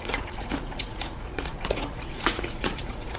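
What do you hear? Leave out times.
Close-miked chewing and mouth sounds of people eating braised pork trotters (jokbal) and boiled pork, with wet smacks and occasional sharp clicks.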